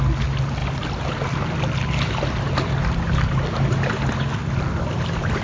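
Lake water lapping and trickling along the rocky shoreline, a constant fine crackle over a steady low hum.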